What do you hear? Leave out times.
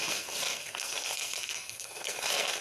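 Plastic food packets crinkling and rustling as hands pick them up and shuffle them.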